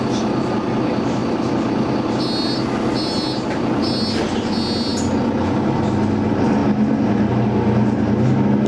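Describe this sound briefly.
Bus engine running in the cabin at a stop.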